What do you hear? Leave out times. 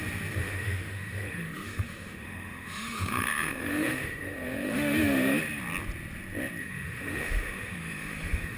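Motocross bike engine revving up and falling back again and again as the rider accelerates and shifts gears around the track.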